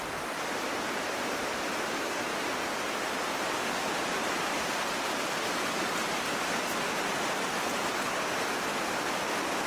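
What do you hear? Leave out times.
Steady rushing beach ambience of wind and small waves washing on the sand, growing slightly louder.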